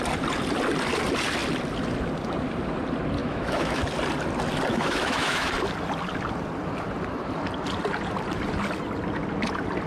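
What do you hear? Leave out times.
Shallow river water flowing and lapping over rocks at the water's edge.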